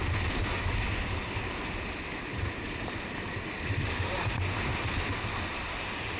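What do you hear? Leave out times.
Rushing whitewater heard from inside a big rapid while running it in a kayak, with waves washing over the boat.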